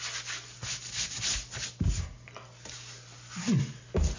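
Hands rubbing and brushing over skin and cut beard hair in a series of soft, scratchy strokes, with a few heavier thumps near the end.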